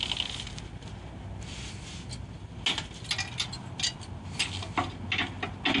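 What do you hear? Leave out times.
Rear-mounted winch on a compact track loader being worked by hand. There is a brief rattling whirr.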